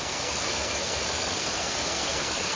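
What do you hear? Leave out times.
Fast, shallow rocky stream rushing in white water over stones, a steady full rush of water.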